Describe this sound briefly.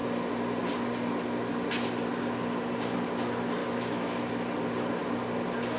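A steady mechanical hum with a low pulsing drone, like a running fan or appliance motor, at an even level throughout.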